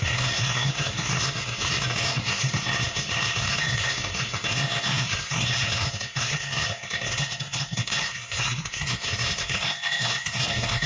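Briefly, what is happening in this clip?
Electric hand mixer running, its beaters whipping heavy cream in a glass bowl as the cream thickens toward stiff peaks.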